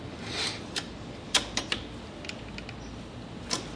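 A few light clicks and scrapes as an engine oil dipstick is slid down into its tube and seated, to read the oil level.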